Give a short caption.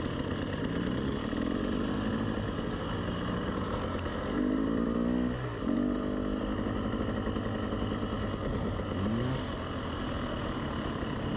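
KTM 300 two-stroke dirt bike engine running at low trail speed, the revs rising and falling several times as the throttle is worked.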